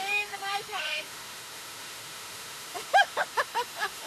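Heavy rain falling steadily on a pool deck and an open umbrella. A voice speaks in the first second, and a person laughs in short bursts near the end.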